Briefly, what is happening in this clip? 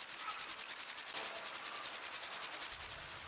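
Grasshopper stridulating: a steady, high-pitched buzzing trill of very rapid pulses.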